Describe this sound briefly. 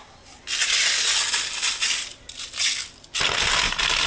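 Hands rolling sugar-coated cranberries around on a parchment-lined sheet pan: the parchment paper crinkles and rustles as the berries roll and tick against each other.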